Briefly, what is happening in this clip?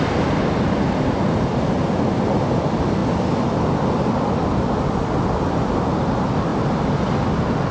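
Steady low rush and rumble of ocean ambience, even throughout.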